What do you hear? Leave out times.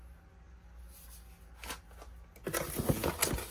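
Cardboard packaging being rummaged through by hand.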